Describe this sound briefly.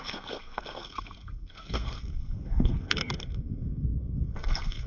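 Wind buffeting the microphone over water splashing and lapping against a fishing boat's hull, with several short splashes.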